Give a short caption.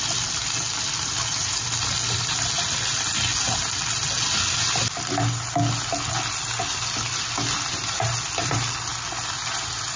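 Food sizzling in a hot pan, with short clicks of a utensil against the pan as it is stirred.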